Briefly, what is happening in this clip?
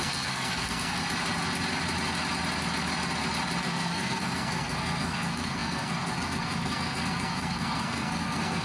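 Small two-stroke bicycle-kit engine on a motorized bicycle running steadily at idle, with only slight wavers in speed.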